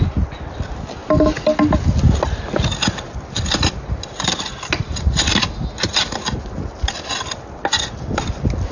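Gloved hand digging and scraping in dry clay and loose rock: an irregular run of scuffs and small knocks, with a few short ringing clinks of stone against stone about one and a half seconds in.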